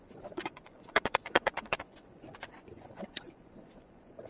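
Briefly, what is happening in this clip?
Hammer striking bamboo fence posts, in quick runs of sharp taps with pauses between.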